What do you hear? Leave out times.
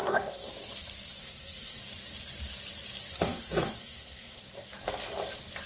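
Chickpeas, shallots and spices sizzling in a frying pan while a wooden spatula stirs them, with frequent scraping clicks against the pan.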